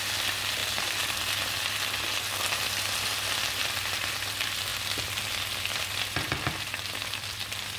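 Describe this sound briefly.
Sliced potatoes sizzling as they fry in hot oil in a pan, stirred with a spatula.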